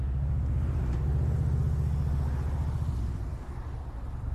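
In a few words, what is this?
wind noise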